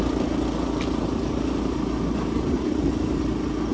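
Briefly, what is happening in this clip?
An engine running steadily at an even speed, a constant low hum with no change in pitch.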